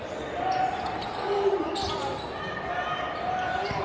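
A basketball being dribbled on a hardwood gym floor, among unclear voices from players and spectators, echoing in a large gymnasium.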